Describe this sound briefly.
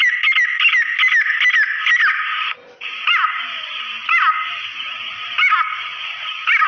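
Female grey francolin (teetar) calling.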